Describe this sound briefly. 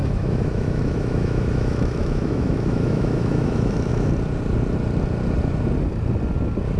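Yamaha XSR 155's single-cylinder engine running at a steady cruise, its pitch drifting gently up and down with the throttle. Steady wind rush on the microphone runs under it.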